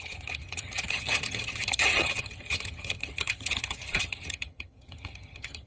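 Plastic wrapper of a football trading-card pack being torn open and crinkled, loudest about one and a half seconds in, the rustling stopping shortly before the end.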